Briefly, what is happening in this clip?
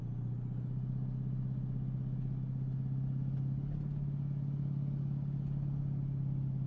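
Septic truck's engine running under load as it drives, a steady low drone whose note changes in steps a few times.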